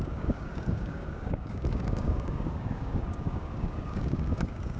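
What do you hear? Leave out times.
Wind rumbling on a GoPro's microphone while riding a bicycle along a busy city street, with traffic noise underneath.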